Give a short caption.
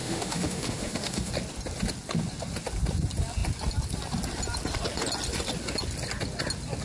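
Horse hoofbeats on the arena's dirt footing as a horse moves past close by.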